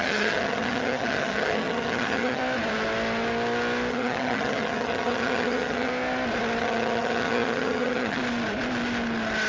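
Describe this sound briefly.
Ferrari F430 GT2's V8 racing engine heard loud from inside the cockpit, climbing in pitch through several quick upshifts.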